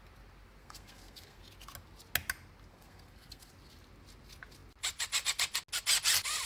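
A cordless electric screwdriver starts about four and a half seconds in, driving the small bolts of the solenoid retaining plate on a ZF 6HP26 transmission's mechatronic unit. It runs in quick pulses, its whine rising and falling several times a second. Before it there are a few faint clicks of metal parts being handled.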